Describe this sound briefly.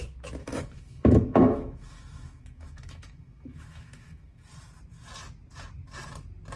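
Sugar shaken from a jar onto bread with light ticking clicks.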